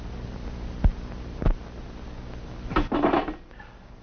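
Two sharp clinks of tableware about half a second apart, then a short clatter near the end, over the steady hum and hiss of an old film soundtrack.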